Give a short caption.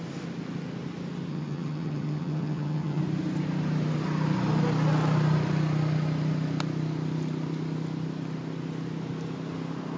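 A motor vehicle passing.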